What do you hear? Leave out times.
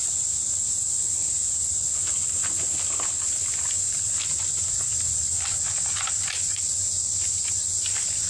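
Dry sticks clicking and cracking as they are piled onto a newly lit campfire.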